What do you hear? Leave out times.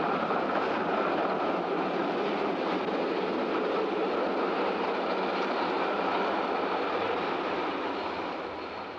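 Tram running along street rails.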